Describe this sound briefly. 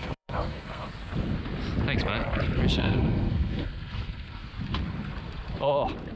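Wind buffeting the microphone over the sound of open sea washing around a small boat.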